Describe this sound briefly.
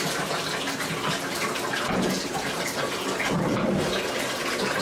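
Steady running water.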